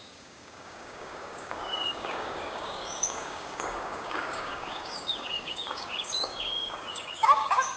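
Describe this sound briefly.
Birds chirping and twittering.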